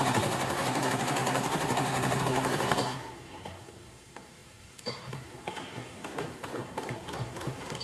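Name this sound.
sewing machine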